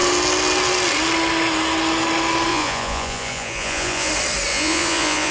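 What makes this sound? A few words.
toy motor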